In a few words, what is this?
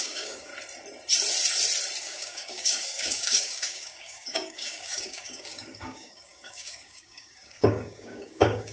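stirring pot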